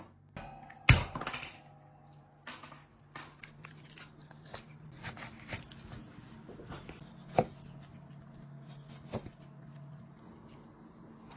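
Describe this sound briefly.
A large shellfish shell being cracked open on a wooden board.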